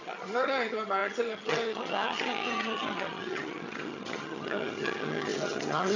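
Men's voices talking and calling across a cricket field, with one sharp knock of the leather cricket ball being struck a little under two seconds in.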